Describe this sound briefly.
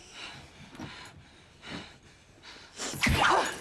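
Scuffling and hard breathing in a fight.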